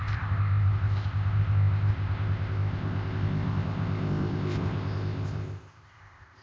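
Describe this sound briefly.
An engine runs steadily with a low hum.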